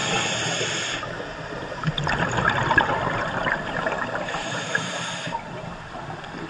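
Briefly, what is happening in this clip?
Scuba diver breathing through a regulator underwater.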